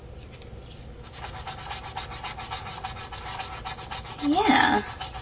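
Paper blending stump rubbed quickly back and forth over chalk pastel on drawing paper, smudging the strokes: a fast, even run of scratchy strokes that starts about one and a half seconds in.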